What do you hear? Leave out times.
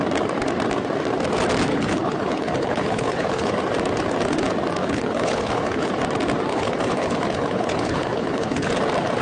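Daytime fireworks barrage: a dense, unbroken stream of rapid bangs and crackles from a ground-level battery, so close together that they run into one continuous sound.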